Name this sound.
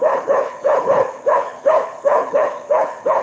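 animal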